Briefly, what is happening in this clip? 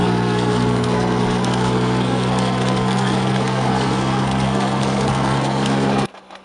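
Turbocharged Mazda V6 in a 1994 MX-6, heard from inside the cabin while driving, running steadily with rain on the car.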